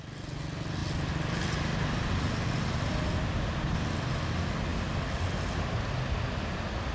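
Steady low engine rumble under a hiss of outdoor noise, fading in over the first second.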